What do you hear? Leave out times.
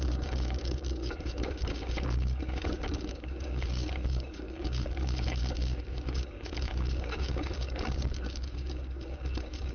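Mountain bike riding fast down a dirt trail: wind rumbles heavily on the action camera's microphone, while the bike rattles and the tyres scrape and knock over loose ground and bumps in a constant stream of small clicks.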